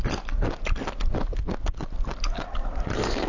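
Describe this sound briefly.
Close-miked biting and chewing of large bamboo shoots coated in chili oil and sesame: a dense run of crisp crunches, with a few louder bites.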